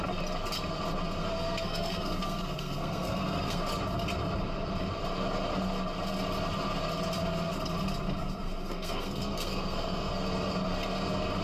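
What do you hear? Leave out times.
SEAT León Supercopa race car engine at full racing pace, heard from inside the cabin, revs climbing and dropping over and over through gear changes and corners, with road noise and a few sharp clicks.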